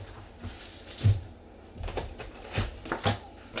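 Cardboard hobby box of trading cards being handled on a table: a few scattered knocks and light rustles, the sharpest about a second in.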